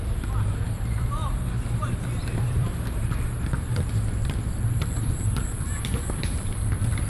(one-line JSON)
{"title": "臺灣大學, Da'an District, Taipei City - At the University Stadium", "date": "2015-07-02 19:40:00", "description": "At the University Stadium", "latitude": "25.02", "longitude": "121.54", "altitude": "17", "timezone": "Asia/Taipei"}